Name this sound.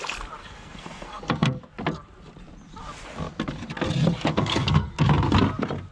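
kayak handling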